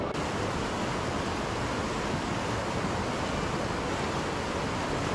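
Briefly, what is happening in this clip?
Steady rushing of white-water rapids, a dense unbroken roar of churning river water.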